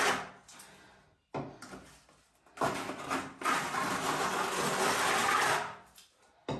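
Scraping of a plastering trowel spreading render over a wall. One long stroke lasts about three seconds, with shorter scrapes before and after it.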